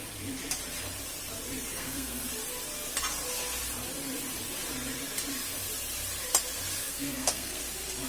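Spice-coated quail pieces sizzling in oil in a metal kadai while a steel spatula stirs them. The spatula knocks sharply against the pan about five times, loudest about two-thirds of the way through.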